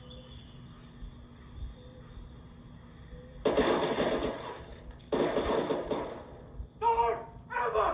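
Film soundtrack heard through a TV speaker: faint outdoor ambience, then two loud, sudden, harsh bursts about a second and a half apart, each dying away over about a second, and voices near the end.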